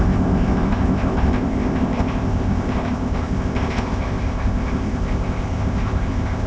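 Race car engine running at a steady pitch under way, heard from inside the stripped, caged cabin along with a loud rumble of road and wind noise.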